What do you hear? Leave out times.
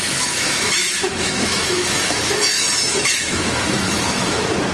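Steel wheels of a coal train's open-top cars rolling past on the rails: a steady rumble and clatter, with wheel squeal at times.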